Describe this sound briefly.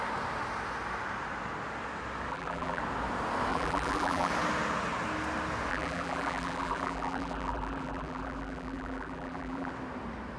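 Street traffic: cars passing with tyre noise.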